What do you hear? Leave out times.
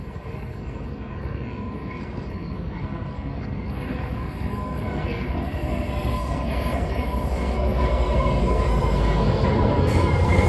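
A train approaching.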